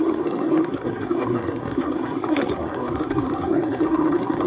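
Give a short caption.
Water sloshing and bubbling in a wooden boat's flooded hold as a freshly caught fish thrashes in it, with a few sharp splashes, over a steady machine hum.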